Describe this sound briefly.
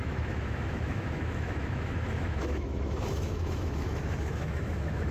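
Engine running steadily at idle.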